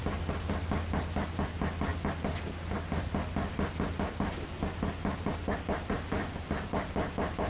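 Faber-Castell Polychromos coloured pencil (dark sepia) scratching on hot-press watercolour paper in quick, short back-and-forth blending strokes, several a second.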